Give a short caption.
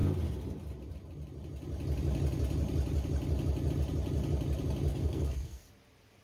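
Holden 253 V8 running on its first start after sitting twenty years, revved in spells at the carburettor.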